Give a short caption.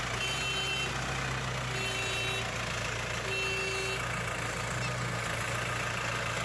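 Escorts Digmax II backhoe loader's diesel engine running.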